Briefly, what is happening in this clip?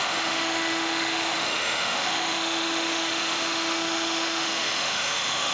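Portable carpet extraction machine running steadily, with the Rotovac rotary cleaning head being worked over the carpet. There is a loud rushing whir with a steady hum under it that swells and fades slightly.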